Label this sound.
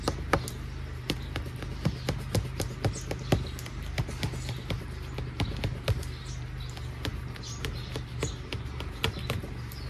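knife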